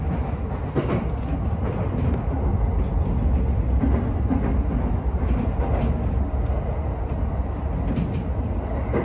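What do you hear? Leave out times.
Sotetsu Izumino Line electric commuter train running along the line: a steady rumble of wheels on rail with a motor hum, and scattered clicks from the track.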